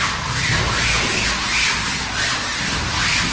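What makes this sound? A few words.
chalkboard eraser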